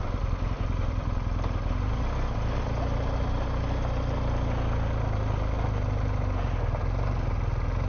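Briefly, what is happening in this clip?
BMW R1250GS boxer-twin engine running steadily while the motorcycle is ridden, heard from a handlebar-mounted microphone.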